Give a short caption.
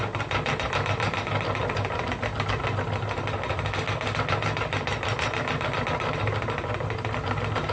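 Wooden treadle spinning wheel running steadily as wool is spun: a continuous fast, even clatter of rapid ticks from the turning wheel, flyer and treadle.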